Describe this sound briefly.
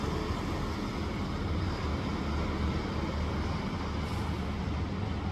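Diesel city buses running at a stop, with three short air-brake hisses.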